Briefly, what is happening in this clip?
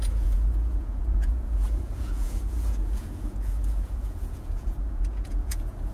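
Low rumble of handling noise with a few faint clicks and knocks as a socket bit and cordless drill are picked up and fitted together, before the drill is run.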